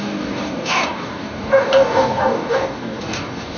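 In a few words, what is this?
dog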